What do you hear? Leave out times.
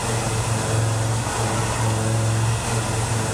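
A 2-inch five-flute high-feed shell mill at 1330 RPM ramp-roughing a pocket in 4140 pre-hard steel: a steady low hum from the cutter biting the steel, over a hiss from the chip-clearing air blast.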